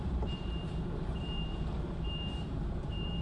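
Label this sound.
reversing alarm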